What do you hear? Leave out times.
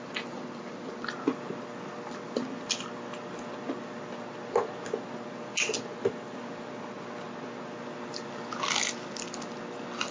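Close-miked eating.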